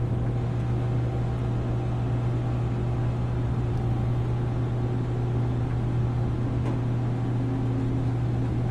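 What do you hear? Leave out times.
Steady low hum with an even hiss from a human centrifuge running while the G load builds slowly. The hum holds one pitch throughout.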